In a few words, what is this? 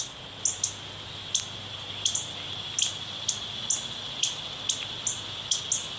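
cardinal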